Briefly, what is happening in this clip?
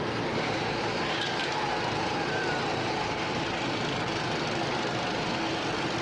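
Several go-kart engines running steadily as the karts drive around the track.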